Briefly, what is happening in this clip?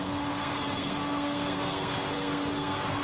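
Electric-motor-driven rice husk pneumatic conveyor running: a steady drone with a constant held tone over an even rush of air through the duct.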